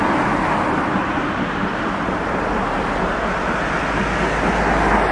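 C11 steam locomotive approaching, its working steam exhaust heard as a steady rushing noise, with a low rumble building near the end as it comes closer.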